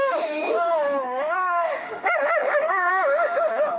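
Cocker spaniel howling in long, wavering calls: one call breaks off about halfway through, and a second follows straight away.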